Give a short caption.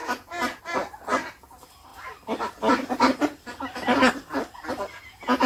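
A flock of white domestic ducks quacking, many short calls overlapping one another in an irregular stream.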